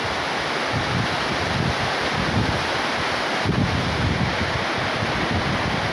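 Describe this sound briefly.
Heavy rain pouring steadily onto tea bushes and trees.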